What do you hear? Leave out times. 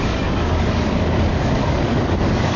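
Norfolk Southern intermodal freight train's double-stack well cars rolling past close by: a steady, loud rumble and clatter of steel wheels on the rails.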